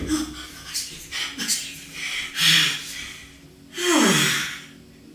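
A man gasping and breathing hard in short breathy bursts, then a long breathy sigh about three and a half seconds in whose voiced groan falls in pitch.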